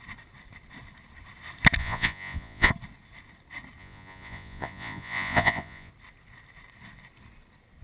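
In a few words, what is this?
handling noise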